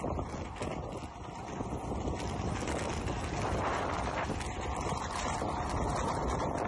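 Wind buffeting a handheld phone's microphone on a fast-moving road bike, a rushing noise that gusts louder and softer.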